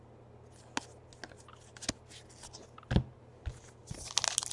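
Trading cards handled and set down on a stack, giving a few light clicks and a soft thump, then a foil card pack's wrapper starts to crinkle about four seconds in.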